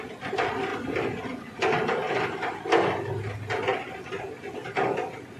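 Rain heard through a closed window, with drops tapping irregularly about once a second.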